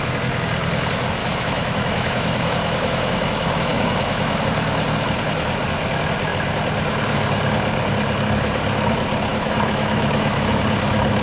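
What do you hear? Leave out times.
Lifted pickup truck's engine running as it wades through a creek, growing steadily louder as it comes closer.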